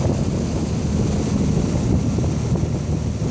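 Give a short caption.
Motorboat running steadily at speed: a constant low engine hum under the rush of water churning in the wake, with wind buffeting the microphone.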